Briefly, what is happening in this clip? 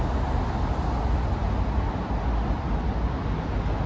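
Steady outdoor hum of distant road traffic, with a few faint clicks.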